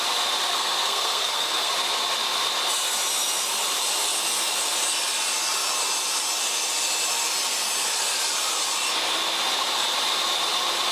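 Benchtop table saw running with a steady high whine, ripping a strip off a wooden board; the cutting sound is strongest from about 2.5 to 8.5 seconds in.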